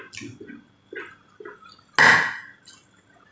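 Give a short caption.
Eating sounds: wet chewing and lip smacks, with light scrapes and taps of a metal spoon on a plate.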